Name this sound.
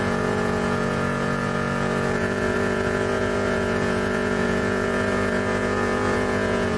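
UTV engine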